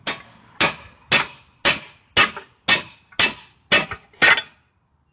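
Hammer blows on a capped steel pipe set over the lower ball joint of a 1997 Honda Accord steering knuckle, driving the ball joint out: about nine sharp metallic strikes, roughly two a second, that stop shortly before the end.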